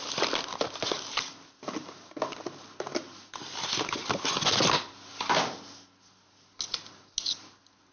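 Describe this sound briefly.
Plastic shrink wrap crinkling and tearing as a sealed trading-card box is cut open with a utility knife and unwrapped.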